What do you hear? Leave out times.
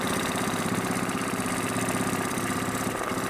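Domestic sewing machine running steadily at speed, its needle stitching a test line of free-motion quilting to check the top-thread tension.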